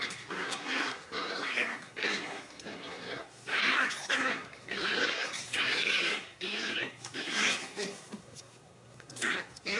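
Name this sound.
dog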